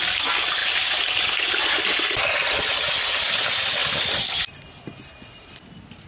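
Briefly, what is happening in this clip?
Water running in a steady, strong stream.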